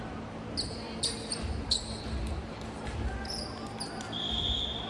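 Sneakers squeaking a few times on a hardwood gym court, with a volleyball bouncing and a low murmur of voices in the hall. Near the end comes a short, steady referee's whistle, the signal for the next serve.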